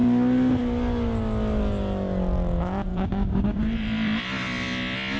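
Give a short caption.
Rally cars revving hard through corners, the engine note climbing and dropping again and again with the gear changes and throttle lifts.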